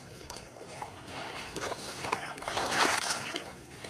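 A big catla thrashing and splashing in shallow water as it is hauled ashore, in irregular splashes that are loudest about three seconds in.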